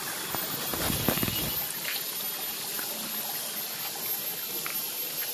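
Shallow river water trickling and flowing steadily, with a few faint knocks and a slightly louder stir of water between about a half and one and a half seconds in. A thin, steady high whine sits over it.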